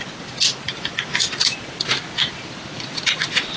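Irregular small clicks and ticks of a small screwdriver undoing the screws of a hard drive's circuit board, metal on metal, with light handling knocks on the drive.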